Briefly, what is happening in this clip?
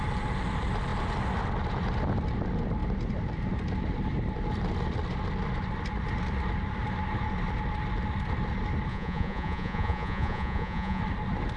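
Wind rushing over the microphone and tyre noise of a road bike riding steadily along, with a constant high hum running through it.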